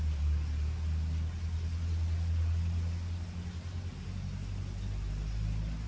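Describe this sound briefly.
Wind buffeting a phone's microphone outdoors: a steady low rumble that swells and eases, over a faint hiss.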